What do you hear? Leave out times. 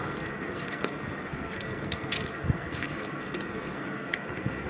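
Paper handling: green origami paper being cut with scissors and folded by hand, with light crackles and a few sharp clicks.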